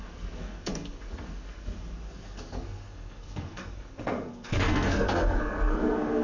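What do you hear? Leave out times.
DEVE hydraulic elevator.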